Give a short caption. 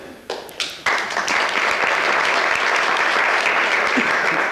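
Audience applauding: a few scattered claps.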